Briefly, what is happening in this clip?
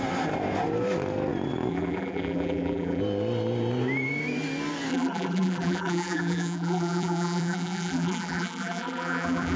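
Rally car engines at full throttle.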